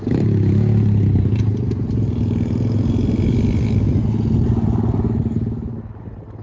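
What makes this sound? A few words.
motorcycle engine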